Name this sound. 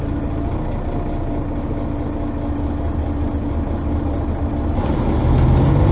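bus engine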